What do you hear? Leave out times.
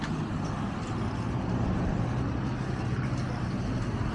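A steady low engine hum with street background noise.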